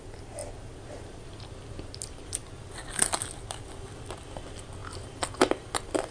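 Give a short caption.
Close-miked eating of crispy fried momos: irregular crunching bites and chewing, with wet mouth clicks.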